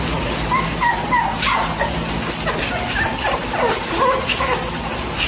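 Young puppies whimpering and yipping: many short, high, falling squeaks in quick succession.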